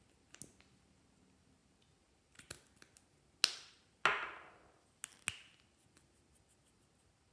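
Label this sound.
plastic containers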